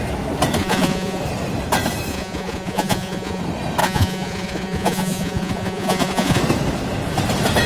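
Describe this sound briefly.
Empty intermodal freight cars of a CN train rolling past at close range.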